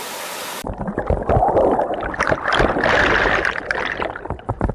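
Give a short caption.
Running water, gurgling and splashing, heard in a series of short cuts: loud, choppy splashing stretches alternate with steady rushing water noise and one quieter pause.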